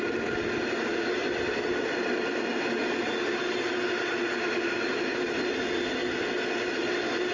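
Iron ore train's steel ore wagons rolling past: a steady, loud noise of wheels on rail, with several steady ringing tones held over it.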